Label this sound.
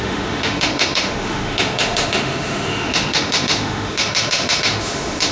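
metal scraper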